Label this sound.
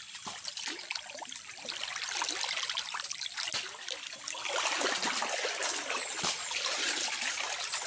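water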